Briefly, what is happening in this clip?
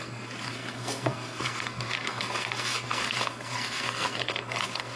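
Clear plastic folder pocket crinkling and rustling as paper cards and sticker sheets are slid in and shifted about inside it, with irregular small clicks and taps.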